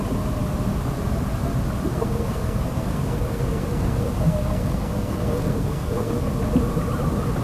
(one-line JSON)
{"title": "lemmer, vuurtorenweg: marina - the city, the country & me: marina", "date": "2011-06-21 11:09:00", "description": "lapping waves, wind blows through sailboat masts and riggings\nthe city, the country & me: june 21, 2011", "latitude": "52.84", "longitude": "5.71", "altitude": "1", "timezone": "Europe/Amsterdam"}